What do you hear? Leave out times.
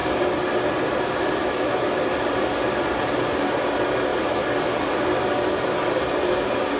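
Hair dryer on a stand running steadily, blowing on a puppy's fur to dry it: an even rush of air with a faint steady hum in it.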